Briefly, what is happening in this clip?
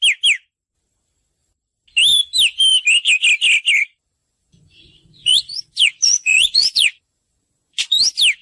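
Oriental magpie-robin (kacer) singing.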